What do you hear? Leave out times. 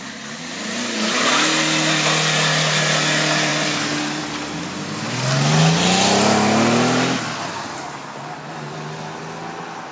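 Cars accelerating past one at a time as they drive away from a car show.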